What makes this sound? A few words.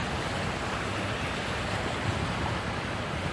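floodwater splash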